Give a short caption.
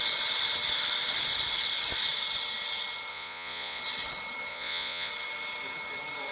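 Dental surgical suction tip hissing as it draws air and fluid from the mouth, with a faint steady whine beneath.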